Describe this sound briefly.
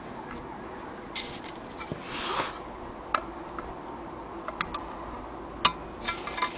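Antique Willcox & Gibbs chain-stitch sewing machine stitching through denim.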